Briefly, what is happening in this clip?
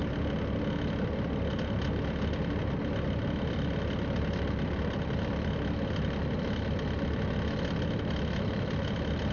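Caterpillar C13 ACERT diesel engine of a 2007 MCI D4500CL coach bus running steadily, a low drone that holds its pitch throughout.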